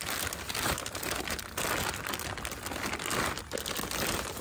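Thin clear plastic packaging bag crinkling and rustling as a toy helicopter is pulled out of it, with several sharper crackles along the way.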